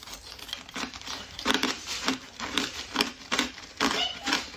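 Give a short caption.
Hard ice cubes being bitten and chewed.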